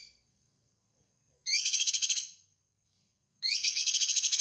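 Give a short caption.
A cucak kinoi leafbird singing loud, high phrases.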